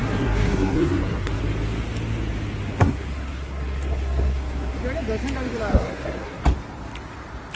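A car's engine idling with a steady low hum, with a few sharp knocks: one about two and a half seconds in and two near the end, the last of them a car door shutting.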